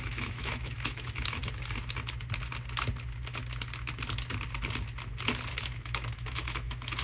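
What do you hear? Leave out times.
Mylar foil balloon crinkling and crackling in dense, irregular little clicks as a hand presses down on it to push the air out, over a steady low hum.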